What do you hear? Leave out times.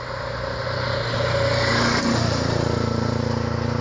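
Historic rally cars under hard acceleration on a mountain stage. One car's engine swells and climbs in pitch as it approaches.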